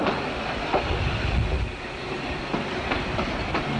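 Dudley, Stourbridge & District single-deck electric tram No. 5 running along its track with a low rumble, its wheels clicking several times at irregular intervals over the rail joints.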